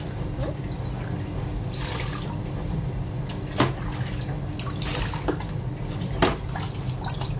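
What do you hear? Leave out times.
Water poured from a small cup over a wet puppy in a kitchen sink, splashing and dripping, with a few short, sharp splashes or knocks over a steady low hum.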